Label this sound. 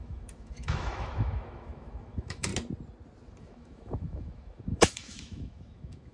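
gunshots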